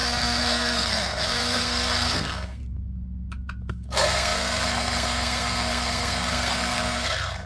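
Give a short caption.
Cordless screwdriver with a TX10 Torx bit unscrewing the case screws of a DeWalt 18V battery pack.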